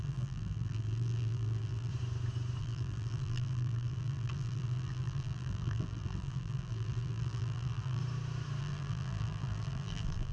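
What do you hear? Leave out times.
ATV engine running steadily under way, with a few sharp knocks and rattles from the ride over the trail.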